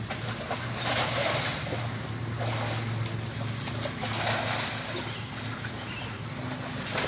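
Outdoor ambience: a steady low hum runs throughout, with short trains of rapid high insect chirps in three spells. Soft splashes of water come from people moving in a shallow drainage ditch, and there is one sharp click just over halfway.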